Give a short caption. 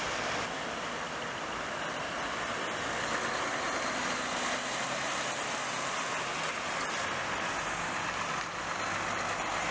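Heavy semi-trailer trucks passing close by one after another, their diesel engines running with loud tyre and road noise, the sound shifting as each truck goes by.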